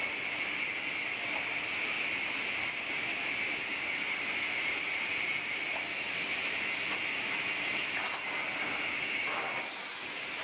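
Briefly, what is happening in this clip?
Steady, loud machine noise of an automated timber branding and sawing line running, with a constant high whine and short hisses now and then.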